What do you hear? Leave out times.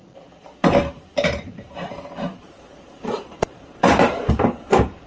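Ceramic bowls knocking and clinking as a hand sets them down and shifts them on a kitchen cabinet shelf: a string of sharp clatters.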